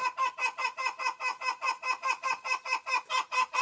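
A chicken clucking rapidly and evenly, about six or seven short clucks a second.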